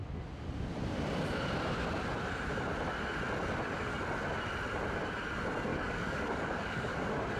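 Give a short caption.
Level-crossing warning bells ring steadily while the half-barriers come down.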